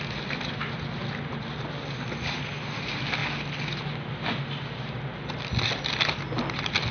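Crinkling and rustling of packaging handled by hand: plastic bubble wrap and a crumpled paper invoice, with sharper crackles about five and a half seconds in. A steady low hum runs underneath.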